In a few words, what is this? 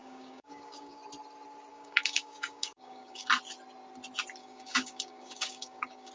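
coconut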